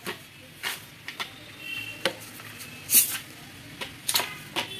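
Hard plastic clicks and knocks from a Prestige wet-and-dry vacuum cleaner's extension pipe and floor brush being handled and set down on a counter, about eight of them, the loudest about midway.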